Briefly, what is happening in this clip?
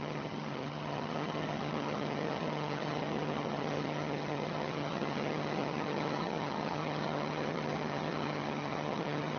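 Elizabeth line Class 345 electric trains running slowly past.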